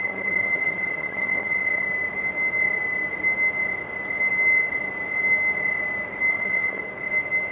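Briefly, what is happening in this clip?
Ink alarm buzzer on a UV flatbed printer sounding one continuous high-pitched tone, set off because the ink tanks have not been filled.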